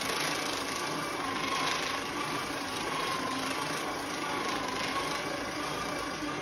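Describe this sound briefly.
Small electric paper shredder running continuously as sheets of paper are fed through it: a steady motor whine that dips in pitch now and then.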